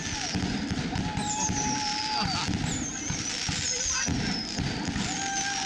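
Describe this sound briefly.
A consumer fireworks cake firing a long, rapid string of launches and aerial bangs. Many shots whistle with a falling pitch as they go up.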